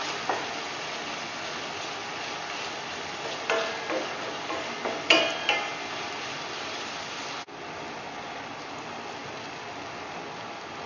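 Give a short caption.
Chopped onion, garlic, tomato and red bell pepper sizzling in oil in a stainless steel pan. A wooden spatula stirs them, knocking and scraping against the pan at irregular moments.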